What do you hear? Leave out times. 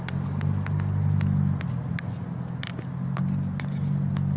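Field hockey stick tapping the ball in quick, irregular sharp clicks as it is dribbled on artificial turf.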